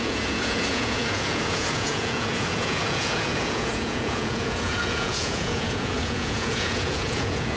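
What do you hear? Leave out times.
Double-stack intermodal well cars of a freight train rolling past at close range: a steady rumble and rattle of steel wheels on the rails.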